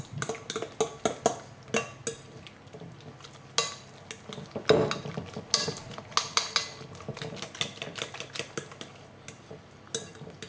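A metal fork stirring wet cake batter in a glass bowl, with quick, irregular strokes that tap and scrape against the glass.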